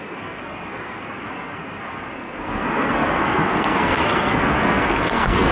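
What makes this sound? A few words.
river water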